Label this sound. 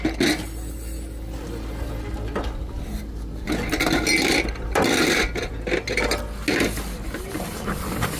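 scraping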